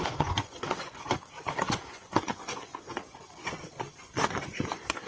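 Cardboard model-railway wagon box being handled and opened close to the microphone: irregular light taps, scrapes and rustles, busier near the end.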